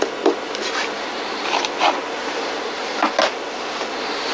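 Felt-tip marker pen writing briefly on paper, then a few light clicks and taps of the pen and paper being handled, the sharpest about three and a half seconds in, over faint hiss.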